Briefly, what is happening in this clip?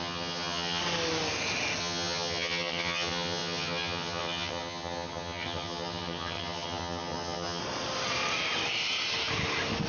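Wind buffeting the microphone in gusts.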